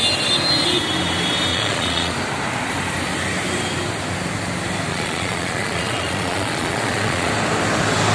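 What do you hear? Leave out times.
City road traffic: buses, cars and auto-rickshaws running past with engine and tyre noise.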